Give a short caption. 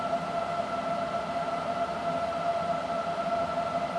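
Electric-vehicle quick charger running during a charge: a steady high-pitched electrical whine over a low hum, unchanging throughout.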